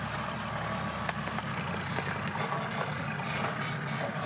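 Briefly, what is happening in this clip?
Off-road 4x4 engine idling steadily, with a few light clicks and ticks scattered over it.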